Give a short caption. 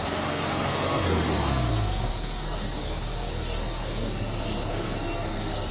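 Subaru Legacy 2.0R spec.B's EJ20 flat-four engine heard at the exhaust.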